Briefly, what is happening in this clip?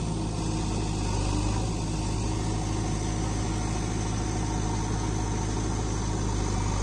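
JCB 3DX backhoe loader's four-cylinder diesel engine running steadily at close range, a constant hum with no break.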